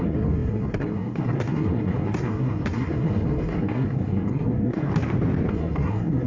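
Aerial firework shells bursting: a string of sharp bangs, roughly one every half second to second and irregularly spaced, over a steady low rumble.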